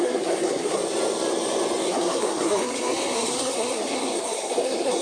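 Electric motor and gearbox of a handmade RC miniature truck whining steadily under load, the pitch sagging and recovering a little midway.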